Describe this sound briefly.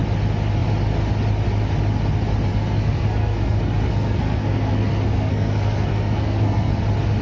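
Cessna 172's piston engine and propeller droning steadily, heard from inside the cabin, with a strong low hum that holds an even pitch and level throughout.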